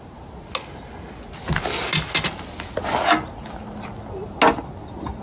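Handling sounds at an open paint bucket: a few sharp clicks and short scrapes of a paint stirrer and a plastic cup against the bucket. The paint is being thinned and mixed because it is too thick for the sprayer.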